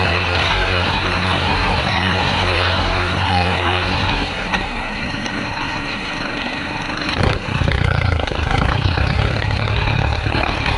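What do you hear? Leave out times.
Mahindra Arjun tractor's diesel engine running under load as it pulls a trolley heaped with mud.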